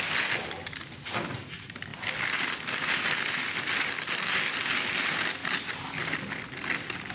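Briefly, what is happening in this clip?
Plastic sheeting and wrappings crinkling and rustling as gloved hands sift through remains: a dense crackling hiss that swells and eases in waves.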